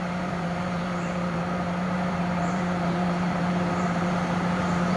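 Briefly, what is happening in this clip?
Diesel locomotive engine droning steadily, growing louder as the freight train slowly approaches.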